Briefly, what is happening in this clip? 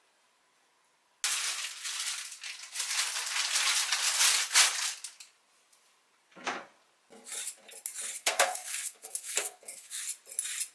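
A string of household handling sounds.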